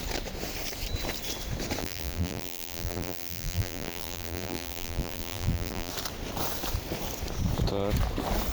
Sound effects > Human sounds and actions
20250511 1922 walk on grass and gravel phone microphone
walk on grass and gravel